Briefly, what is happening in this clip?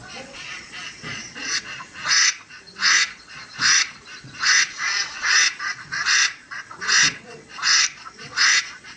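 A flock of domestic ducks quacking over and over, many loud, short quacks in quick runs.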